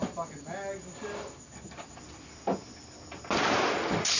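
Rifle shots fired at steel targets and clay pigeons: a faint crack, then three loud reports in the second half, with noise lingering between them. Crickets chirr steadily underneath.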